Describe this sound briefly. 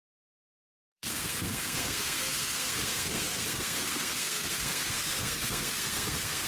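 Dead silence.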